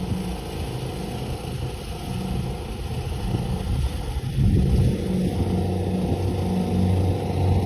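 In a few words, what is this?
engine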